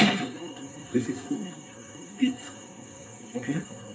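Crickets chirring steadily at a high pitch, with a loud, sudden noise just at the start and a few short, softer sounds spread through the rest.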